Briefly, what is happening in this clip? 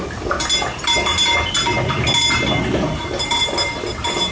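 A metal tag jingling on a dog's collar.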